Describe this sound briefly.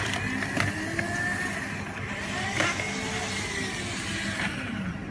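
Kato N scale model train running on track: a small electric motor whine with wheels rattling and clicking over rail joints and turnouts. It grows louder as the train comes close, with a few sharp clicks.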